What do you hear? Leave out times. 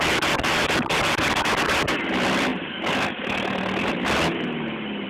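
Turbocharged tractor diesel engine running hard under load while cultivating.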